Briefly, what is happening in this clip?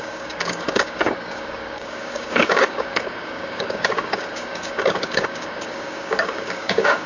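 Flush cutters snipping the trimmed resistor leads off a circuit board, a dozen or so sharp snips at irregular intervals, with light clinks of the cut wire leads being gathered.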